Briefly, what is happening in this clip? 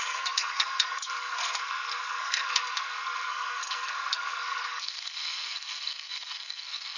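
A hand wire brush scrubbing aluminum, scratchy and clicking, with metal pieces being handled and clamped.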